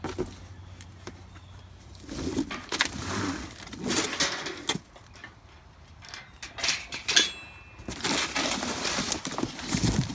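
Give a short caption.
Steel garden cart parts and their plastic packaging being handled during assembly: plastic rustling, with irregular clicks and knocks of metal parts.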